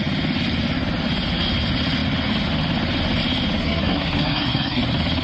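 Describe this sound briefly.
UH-60 Black Hawk helicopters' main rotors and twin turboshaft engines running loud and steady, with a deep rotor drone under a broad whine.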